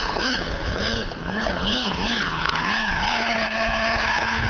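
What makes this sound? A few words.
RC car engine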